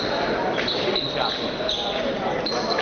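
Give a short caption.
Fencing shoes squeaking and tapping on the piste during footwork in an épée bout.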